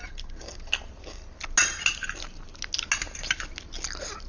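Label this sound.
cutlery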